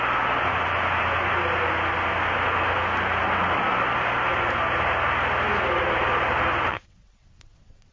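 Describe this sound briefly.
Steady hiss and low hum of an open long-distance telephone line, narrow and muffled with no high end.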